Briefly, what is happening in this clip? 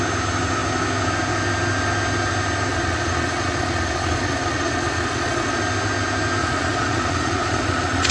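Steady background hiss and low hum with faint steady high tones, like a fan or electrical noise, unchanging throughout.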